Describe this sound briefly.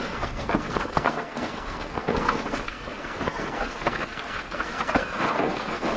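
Focus SAM2 enduro mountain bike descending rocky singletrack: tyres rolling and crunching over stones, with a dense, constant clatter of chain and frame rattles and knocks.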